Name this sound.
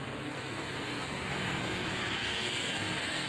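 aircraft and traffic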